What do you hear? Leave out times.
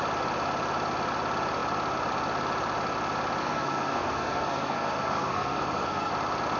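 Husqvarna lawn mower engine running loud and steady, with a constant whine on top and no change in speed.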